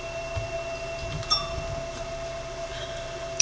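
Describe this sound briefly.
Light clicks and taps from hands and tools working on an open radio autotuner, about five of them spread out.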